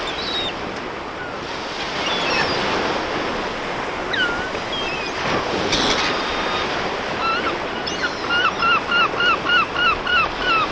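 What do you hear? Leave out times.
Gulls calling.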